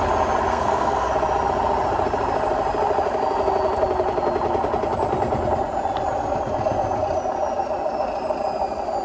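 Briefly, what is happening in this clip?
Hotpoint WMFUG742 washing machine's brushed motor, hotwired straight to mains with no speed control through the winding the owner takes for the spin coil, running and turning the drum by its belt. It makes a loud, steady whine of several tones.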